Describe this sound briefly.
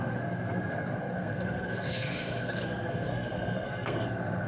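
Water running steadily.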